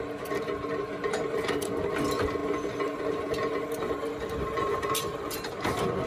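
Workshop machinery running with a steady hum, with irregular sharp metallic clicks and knocks over it.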